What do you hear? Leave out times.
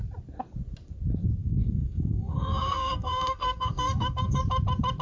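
Chickens clucking as they forage.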